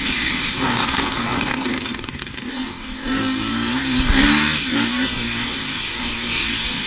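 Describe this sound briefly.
Motocross bike engine heard from the rider's helmet, revving up and falling back again and again as the rider accelerates and backs off around a dirt track.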